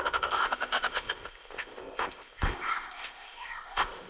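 Young girls' high voices: a loud, rapidly pulsing vocal burst at the start, then a sharp knock about two and a half seconds in, followed by a short pitched call.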